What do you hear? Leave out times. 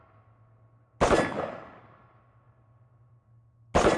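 Stag 15 Tactical AR-15 rifle fired unsuppressed with 62-grain green-tip ammunition.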